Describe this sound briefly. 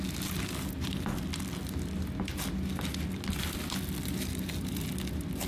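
Hands squishing, poking and stretching a soft slime packed with bingsu beads and clay, giving irregular crunches, crackles and pops over a low steady hum.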